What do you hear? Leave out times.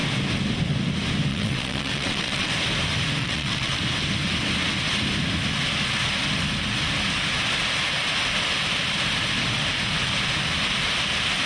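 Heavy thunderstorm: a torrential downpour pouring steadily.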